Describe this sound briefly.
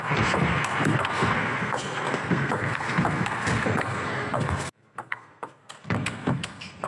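Celluloid-style table tennis ball struck back and forth in a fast rally: sharp clicks of ball on rubber-faced bats and on the table.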